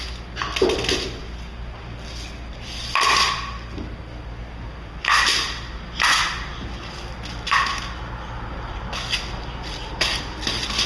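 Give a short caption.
Plastic soda bottle knocked, crinkled and batted across a tile floor by a baby's hands: a dozen or so irregular sharp knocks and crackles.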